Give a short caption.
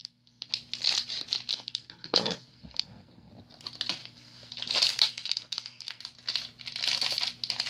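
Shiny plastic wrapper of a Pikmi Pops toy packet being crinkled and pulled open by hand, in several bursts of crackly rustling with short pauses between them.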